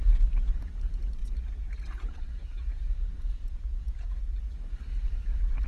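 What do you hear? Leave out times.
Small waves lapping and slapping against the hull of a small inflatable boat drifting at sea, over a steady low rumble of wind on the microphone.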